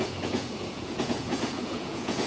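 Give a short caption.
A long freight train passing at speed, its wagon wheels clacking over the rail joints in a steady, repeating clickety-clack.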